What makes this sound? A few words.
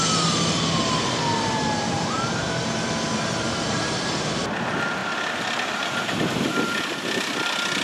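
traffic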